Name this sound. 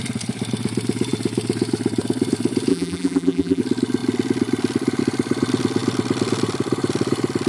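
motorcycle engine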